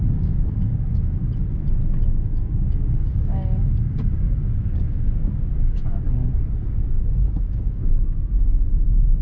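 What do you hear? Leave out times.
Steady low engine and road rumble inside a Suzuki Ignis car moving through town traffic.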